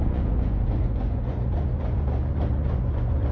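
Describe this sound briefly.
Miniature train's locomotive engine running with a steady low hum as its passenger cars roll past on the rails.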